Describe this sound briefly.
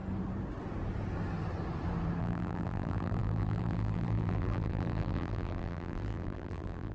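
Road traffic on a multi-lane city street.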